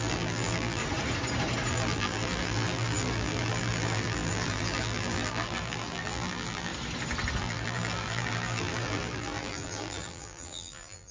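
Hay elevator and overhead bale conveyor running, its chain and paddles clattering and rattling over a steady low hum. The noise drops away near the end.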